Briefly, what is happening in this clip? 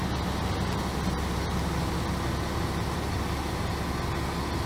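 Caterpillar C7 turbo diesel engine of a Chevrolet C8500 bucket truck idling steadily.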